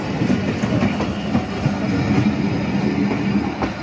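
Passenger coaches of a departing express train rolling past close by, their steel wheels rumbling steadily, with irregular clacks over the rail joints.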